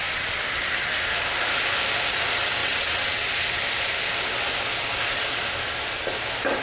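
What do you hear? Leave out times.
Teriyaki sauce sizzling and bubbling around a seared chicken piece in a hot nonstick frying pan as it reduces to a glaze.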